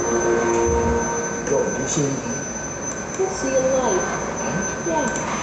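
A faint voice played from a television, wavering in pitch, over a thin steady high tone that stops near the end.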